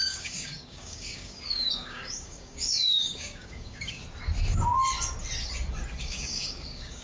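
Many canaries chirping and calling over one another, with short whistled notes and quick falling chirps. There is a low bump about four and a half seconds in.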